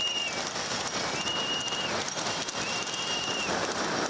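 A high-pitched beep repeating about every second and a half, each beep lasting under a second, over a steady rushing noise.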